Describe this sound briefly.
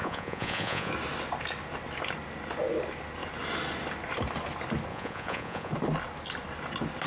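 A person chewing a mouthful of Pizza Hut Gratin Hut Melts, a cheese-and-gratin filled pizza pocket dipped in sauce, with scattered soft crunches of the baked crust.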